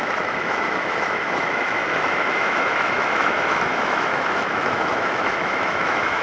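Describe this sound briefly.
Steady wind rush over a helmet-mounted action camera as a Suzuki SV650S motorcycle cruises at an even speed, with a faint steady whine under the noise.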